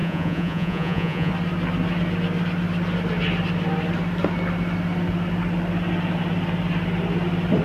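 Steady low electrical-sounding hum, with faint scratches and ticks of colouring on a paper sheet. A short rustle near the end as the paper sheet is shifted on the mat.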